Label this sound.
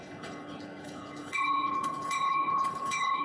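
train bell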